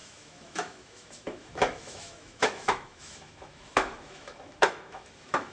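Kitchen items being picked up and set down on a counter: a string of about a dozen sharp knocks and clinks at an uneven pace.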